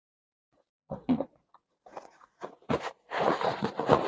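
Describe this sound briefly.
Eating sounds at the table: bites and chewing, with scattered small clicks.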